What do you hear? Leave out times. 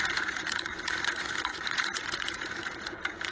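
Two-stroke dirt bike engine running steadily as the bike rides a rough trail, with many sharp clicks and rattles throughout.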